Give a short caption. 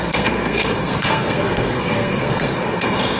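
A spatula stirring vegetables through thick sauce in a nonstick kadai, knocking and scraping against the pan in irregular sharp clicks.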